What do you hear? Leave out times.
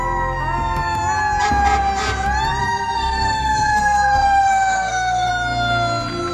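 Fire engine siren on an approaching and passing fire engine: it rises briefly.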